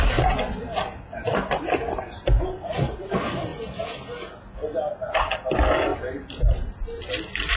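Trading cards and a pack wrapper being handled on a table: scattered clicks and taps, with short crinkly rustles about two and a half seconds in and again near the end.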